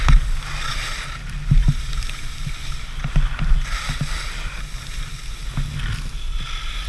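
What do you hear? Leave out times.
Skis running down a snow trail, with the edges scraping the snow, wind buffeting the microphone and a few knocks.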